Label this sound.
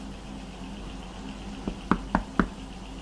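wall knock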